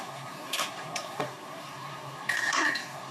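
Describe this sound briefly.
A spatula scraping and knocking against a dosa tawa as the dosa is turned and lifted off, with scattered clinks of kitchenware.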